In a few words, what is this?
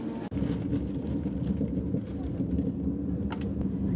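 train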